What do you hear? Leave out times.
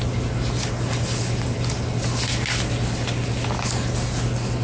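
Paper pages of a handmade junk journal being turned and handled: a few soft rustles and light taps.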